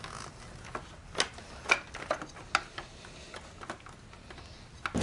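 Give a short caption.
Light clicks and taps of hands and a hex key working on motorcycle headlight-cowl mounting hardware and wiring.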